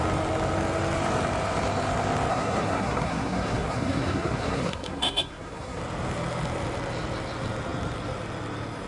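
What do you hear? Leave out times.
Sport motorcycle engine pulling through the gears while riding, its pitch rising in several long sweeps with breaks at the shifts, over steady wind and road noise.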